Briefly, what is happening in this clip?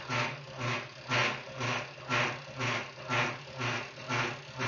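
Koblenz washing machine's motor and belt drive running in a test run with the tub not yet fitted.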